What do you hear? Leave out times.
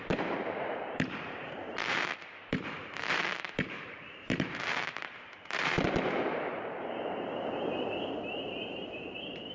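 A 19-shot, 200-gram consumer firework cake firing in sequence.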